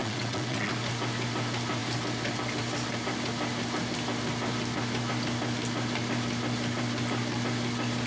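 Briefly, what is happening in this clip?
Whirlpool-built direct drive washer in high-speed agitation during the rinse: a steady motor hum under water and towels sloshing with each stroke of the agitator.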